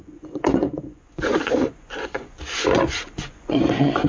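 Jorgensen bench clamp scraping and knocking on a wooden workbench top as it is fitted into its mounting hole: a sharp knock under a second in, then several rough scrapes.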